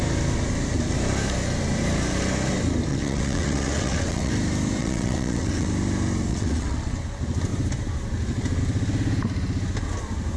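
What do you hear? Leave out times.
Kawasaki KVF 750 Brute Force ATV's V-twin engine running as the quad is ridden over a muddy track.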